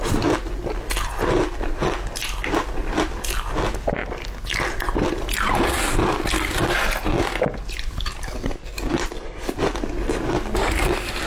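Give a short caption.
Close-miked biting and chewing of crushed matcha ice: continuous, irregular crunching as the ice chunks break between the teeth.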